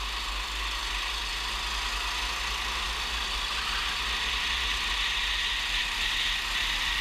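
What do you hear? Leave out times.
Racing kart's engine running hard at speed, heard close from on board with a heavy low rumble of wind and vibration.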